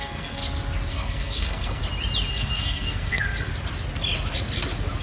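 Outdoor ambience: birds chirping now and then in short rising and falling calls, with a thin steady high tone, over a steady low rumble. A couple of faint clicks.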